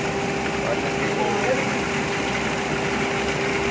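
A steady mechanical hum holding one constant tone over an even hiss, with faint voices in the background.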